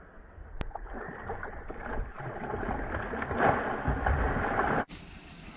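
A hooked fish thrashing and splashing at the water's surface as it is played on a rod, starting about half a second in and cutting off suddenly about a second before the end.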